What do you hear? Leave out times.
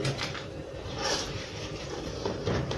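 Irregular clinks and taps of a fork and diced yam against a metal bowl as the yam cubes are moved into the pot, about a dozen separate knocks, over a faint steady hum.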